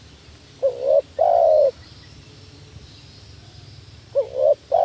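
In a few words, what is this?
dove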